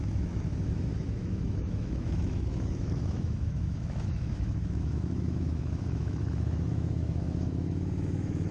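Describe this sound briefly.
Motorcycle engine running steadily while riding, its pitch nearly level, over a haze of wind and road noise.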